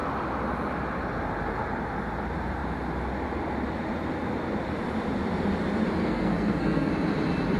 Aleja Piastow, Szczecin, Poland
Tram, bus and passing cars.
24 September 2010, ~23:00